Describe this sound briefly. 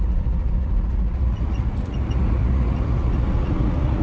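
Box truck's engine running in low gear, a steady low rumble while it descends a hill on engine braking.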